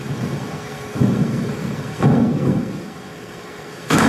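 Low rumbling with a sharp knock or thud about two seconds in, the loudest moment, and a faint steady hum that stops after about a second.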